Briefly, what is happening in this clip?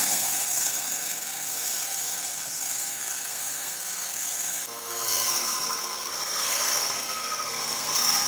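Workshop metalworking machinery running, a steady mechanical hiss and hum.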